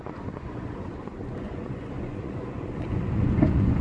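Chrysler PT Cruiser on the move, heard from inside the cabin at the passenger window: a steady low road-and-tyre rumble that grows louder about three seconds in.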